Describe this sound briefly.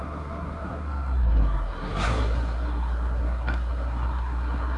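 Car driving along a road: steady low engine and road rumble.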